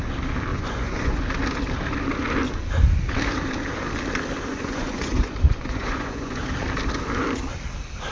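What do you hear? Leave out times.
Norco Range enduro mountain bike descending a dirt trail.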